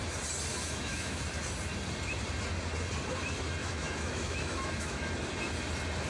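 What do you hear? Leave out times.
A long freight train's railcars rolling past with a loud, steady rumble.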